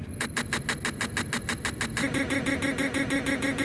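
A machine running with a fast, even clatter of about eight clicks a second. About two seconds in, a steady hum joins it.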